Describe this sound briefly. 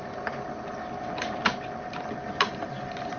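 OO gauge model diesel locomotive hauling BRA steel wagons along the track: a steady, quiet motor whine with scattered sharp clicks and ticks from the wheels on the rails.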